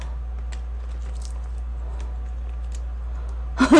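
Small clicks and soft squishes of sauced fried chicken being pulled apart by hand and eaten, over a steady low hum. About three and a half seconds in comes a brief, loud vocal sound.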